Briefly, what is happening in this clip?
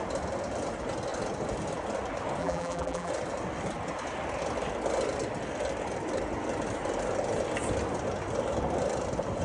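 Steady rumbling and rattling of a moving vehicle, unbroken throughout.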